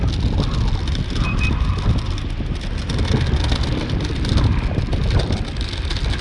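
Wind buffeting the microphone, a low, uneven rumble.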